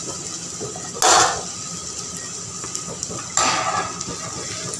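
Medu vada sizzling in hot oil in a non-stick pan. A metal utensil knocks sharply against the pan twice, about a second in and again after three and a half seconds.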